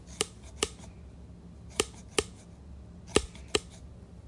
clicking plastic tongs repeatedly